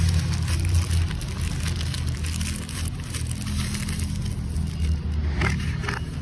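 Thin paper wrapping crinkling and rustling as hands handle a magnetic wireless charger in it, over a low steady hum. A short rising squeak comes near the end.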